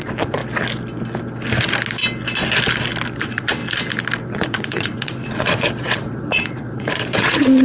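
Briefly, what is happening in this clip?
A spoon clinking and scraping against a bowl as dog food is stirred, in many quick, irregular clicks.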